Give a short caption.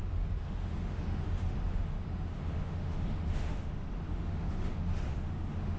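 Isuzu Erga city bus driving on a wet road, heard from the driver's seat: a steady low drone of engine and road noise with tyre hiss from the wet tarmac.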